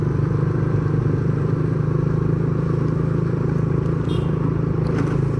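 Steady hum of a vehicle's engine with road noise while travelling along a busy road, holding an even pitch and level.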